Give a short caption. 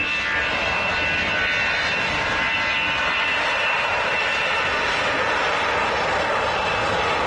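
Airbus A320's twin jet engines spooling up to takeoff thrust.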